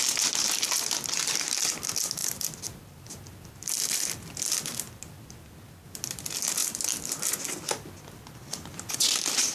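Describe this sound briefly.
Clear plastic zip bags crinkling as they are handled, in four bursts with short quiet gaps between them.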